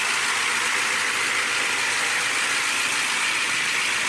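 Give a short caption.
Ford F350's 7.3L IDI turbo diesel engine idling steadily.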